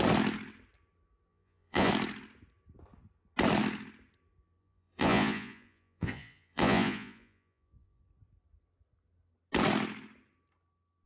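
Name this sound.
rifle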